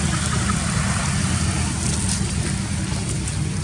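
Steady low rumble of wind buffeting an outdoor microphone, over a faint open-air hiss, with a few faint high chirps near the start.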